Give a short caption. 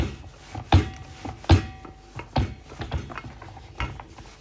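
Wooden rolling pin rolling out bread dough on a floured wooden board: irregular knocks and rubbing as the pin and hands work the dough against the board.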